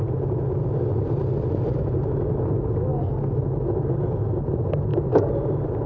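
Steady rumble of a bicycle rolling on asphalt, tyre and wind noise at the bike-mounted microphone. About five seconds in come three quick sharp clicks or knocks, the last one loudest.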